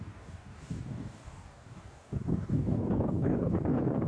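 Wind buffeting the microphone, a low rumble that gets clearly louder a little over two seconds in.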